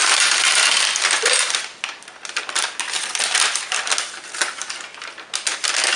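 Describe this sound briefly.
Paper bag and plastic packets rustling and crinkling as they are handled, with irregular small clicks of the items inside.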